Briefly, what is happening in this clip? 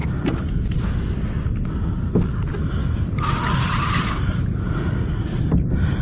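Wind buffeting the microphone over open water, a steady low rumble.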